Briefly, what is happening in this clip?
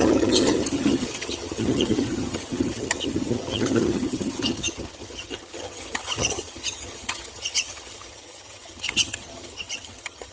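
Rustling of a dry straw nest and a flutter of wings as an adult myna comes onto the nest beside its chicks.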